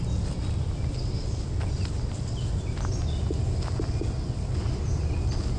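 Footsteps crunching on wood-chip mulch, irregular soft clicks, over a steady low rumble. Small birds chirp now and then, in short high notes.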